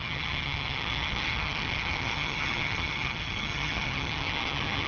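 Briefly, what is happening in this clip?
Wind rushing steadily over the microphone of a camera carried by an inline skater going fast downhill, mixed with the rolling of skate wheels on asphalt and a steady high whine.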